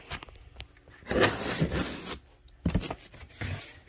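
A knife slicing and scraping through a cardboard box, with the cardboard rubbing and a few sharp knocks as the box is worked open. The longest scrape comes about one and a half seconds in.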